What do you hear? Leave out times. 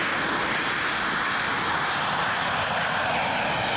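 Volonaut Airbike's compact jet turbines running at flight power.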